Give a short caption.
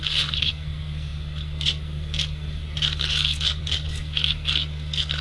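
Irregular crackling over a steady low hum.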